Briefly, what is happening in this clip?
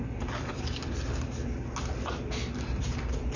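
Handmade cardstock greeting cards being handled and shuffled: soft, irregular paper rustles and light clicks as the cards are moved and set aside.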